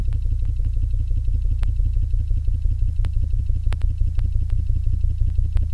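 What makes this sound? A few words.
pressure pump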